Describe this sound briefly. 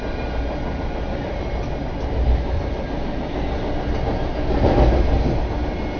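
Inside the driver's cab of a Vande Bharat Express electric multiple unit under way: steady running rumble with wheels clicking over the rail joints.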